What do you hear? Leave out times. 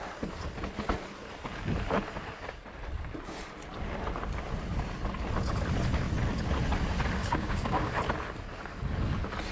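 Wind buffeting the camera microphone of a mountain bike on the move, over the crunch and rattle of tyres on a dirt trail, with scattered clicks and knocks from the bike.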